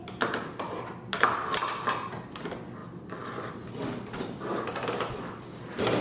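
Irregular hard plastic clacks and taps on a tile floor, a plastic measuring cup and toy walker knocking on the tiles as a baby crawls.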